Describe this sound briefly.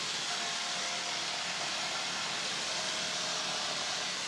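Woodworking power tool running steadily with a dense, hissing mechanical noise.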